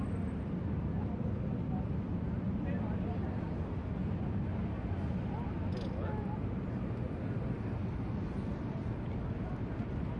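Busy city street ambience: a steady rumble of traffic with the chatter of passing pedestrians.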